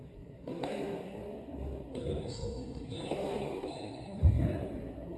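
Squash rally: the ball struck by rackets and hitting the court walls and floor in a series of sharp thuds, the loudest about four seconds in. Short high squeaks come in the middle, typical of court shoes on the wooden floor.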